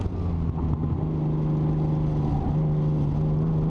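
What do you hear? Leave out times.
TVR Cerbera Speed Six's straight-six engine accelerating hard through the gears, its note climbing and dropping back at each gear change.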